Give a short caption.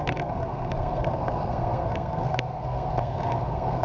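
Steady rushing of wind over a handlebar-mounted camera and mountain-bike tyres rolling on asphalt while riding, with scattered small clicks and rattles.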